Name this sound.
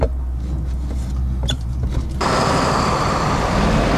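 street traffic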